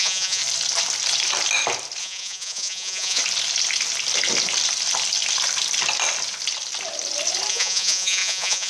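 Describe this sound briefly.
Hot oil sizzling and crackling steadily as two whole scored fish shallow-fry in a wok.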